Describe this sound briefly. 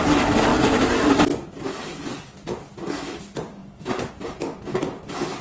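Water spraying onto a plastic toilet paper holder box to test that it is waterproof.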